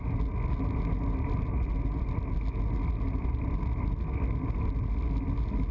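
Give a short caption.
Steady low rumble of wind buffeting the microphone of a camera mounted on a road bicycle's handlebars while riding, mixed with tyre noise on asphalt.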